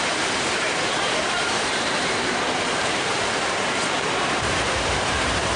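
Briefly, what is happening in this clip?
Steady rushing outdoor noise.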